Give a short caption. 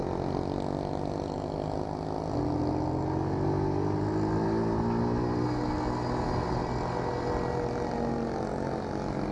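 Motorcycle engine running on the move, its pitch rising and falling with the throttle.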